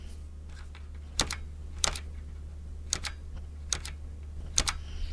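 Alps-type mechanical keyboard switches pressed and released one key at a time, about six presses roughly a second apart. Each press gives a pair of sharp clicks close together.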